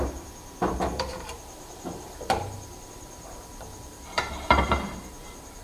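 A spoon knocking and scraping against a karahi and plate, about five sharp clinks spread a second or so apart, as browned fried onions are lifted out of the oil.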